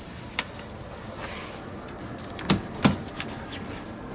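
Plastic engine-bay trim being handled and pulled loose: a few sharp clicks and knocks, with two louder knocks about three seconds in and lighter ticks after them.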